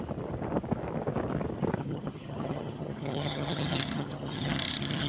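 Boat engine running nearby: a steady low hum with a high whine that comes in clearly past the middle, over the crackle of wind buffeting the microphone.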